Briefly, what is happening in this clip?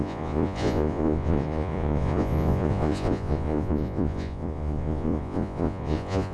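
Mountain bike riding fast over singletrack strewn with dry fallen leaves.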